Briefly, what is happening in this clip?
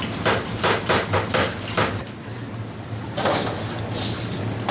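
Metal kitchen utensils clinking and knocking against steel pans and bowls, over a steady low hum.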